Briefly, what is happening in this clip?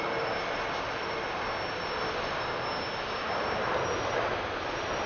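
A Japan Airlines Boeing 767-300ER's twin General Electric CF6 turbofans at takeoff thrust.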